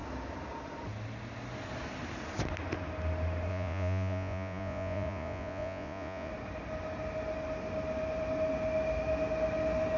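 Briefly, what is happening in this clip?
A Koleje Śląskie electric multiple unit passenger train approaches with a steady high whine that grows louder.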